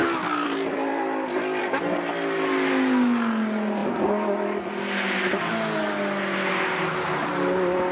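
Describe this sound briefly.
Racing car engines accelerating hard and revving up through gear changes as the cars pass one after another.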